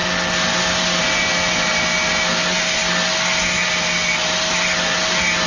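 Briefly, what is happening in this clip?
Compact Black+Decker cutting tool with a thin disc, its motor whining steadily while it trims the aluminium edges of the boat's deck framing.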